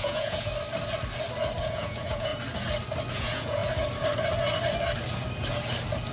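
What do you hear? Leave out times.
Coconut sugar sizzling as it browns in hot oil, while a metal spoon stirs and scrapes it around a ceramic-coated frying pan: the sugar being browned to start a curry stew.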